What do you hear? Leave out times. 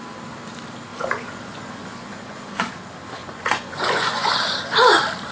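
Pool water splashing as a swimmer in a mermaid-tail monofin kicks along the surface.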